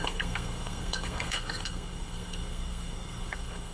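Light metal clicks and clinks of a screwdriver against the small gears inside an autopilot drive unit's gearbox housing as they are worked out. The clicks come in a quick cluster over the first two seconds, the sharpest about one and a half seconds in, then only a few scattered ones.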